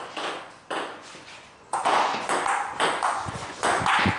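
Table tennis ball clicking back and forth off paddles and the table in a rally, about two hits a second, the hits louder from about halfway through.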